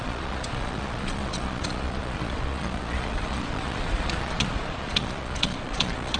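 A steel wrench clinking against bolts and metal under the hood, a handful of sharp irregular clicks in the second half, over a steady low background rumble.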